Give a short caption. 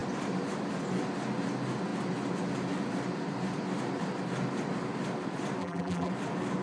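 Rotating wooden dyeing drum running, garments and dye liquor tumbling inside: a steady mechanical rumble with constant fine clatter.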